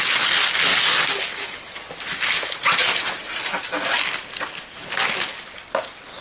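Wrapping paper being torn off a present: a long rip near the start, then several shorter tearing and rustling bursts.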